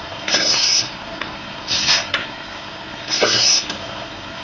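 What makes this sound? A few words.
servo motor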